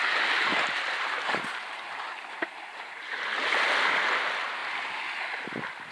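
Small sea waves washing in on a pebble shore, swelling and fading twice, with a few scattered crunches of footsteps on the pebbles.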